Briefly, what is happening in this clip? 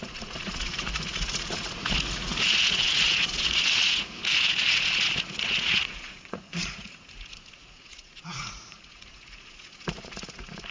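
Downhill mountain bike running fast over a dirt and gravel trail, heard from a helmet camera: tyres crunching over the ground, frequent knocks and rattles from the bike over bumps, and wind rushing over the microphone.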